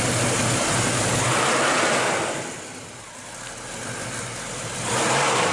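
1969 Chevrolet Camaro SS's 350 cubic-inch V8 running and being revved through its dual exhaust. It eases off about two and a half seconds in, then is revved up again about four and a half seconds in.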